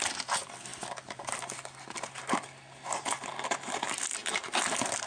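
Packaging of a trading-card pack being worked open by hand: plastic wrapper crinkling and cardboard being pried and torn. It comes as irregular crackles and small tearing sounds, on a box that is hard to get into.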